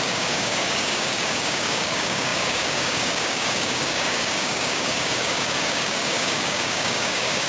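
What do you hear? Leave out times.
Floodwater discharging through a dam's open spillway gates: a loud, steady rushing roar of white water and spray that does not change.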